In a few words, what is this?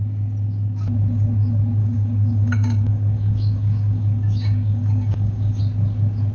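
spoon and bowl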